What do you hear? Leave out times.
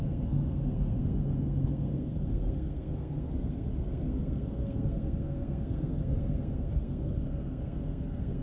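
A car driving on a winding mountain road: steady engine and tyre rumble.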